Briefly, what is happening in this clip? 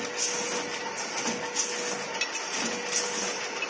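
Rotary premade-pouch packing machine with an auger powder filler running.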